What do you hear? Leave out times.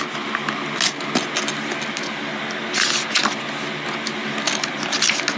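Plastic Blu-ray cases being handled: scattered sharp clicks and clacks as a case is opened, a disc is touched in its hub and cases are set down.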